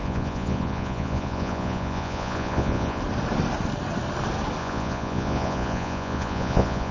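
Wind buffeting the microphone over water rushing and slapping along the hull of a Careel 18 sailboat under sail in a fresh breeze, a steady rushing noise throughout.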